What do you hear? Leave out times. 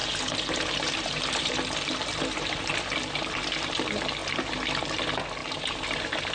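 Beef patties coated in grated coconut deep-frying in hot oil in a wok: a steady crackling sizzle with many small pops.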